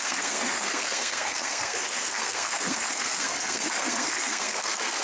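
Fast river current rushing steadily past a wading angler, the river running high.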